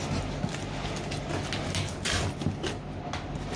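Scissors cutting packing tape on a cardboard box, with faint scrapes and ticks and one sharp click about halfway through, over a low steady hum.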